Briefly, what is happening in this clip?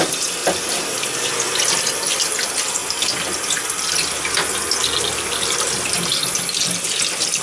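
Tap water running and splashing over a raw chicken carcass in a plastic colander in a stainless-steel sink while hands rub it clean.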